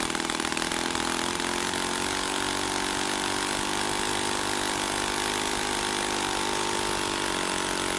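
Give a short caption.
Saito FA-40 single-cylinder four-stroke glow engine running on a test stand with a propeller.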